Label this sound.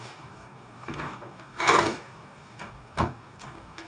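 toddler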